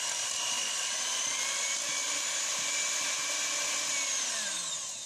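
Electric hand mixer running with a steady whine, its beaters whisking eggs and sugar in a stainless steel bowl. Near the end the motor winds down, its pitch falling, and stops.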